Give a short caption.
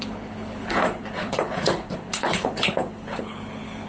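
Steel parts clinking and knocking as they are set in place on a steel workbench.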